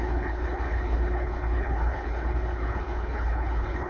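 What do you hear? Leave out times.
A vehicle running.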